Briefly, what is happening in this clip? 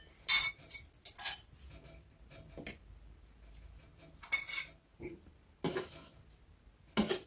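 A metal ladle clinking against a cooking pot and a bowl as soup is ladled out.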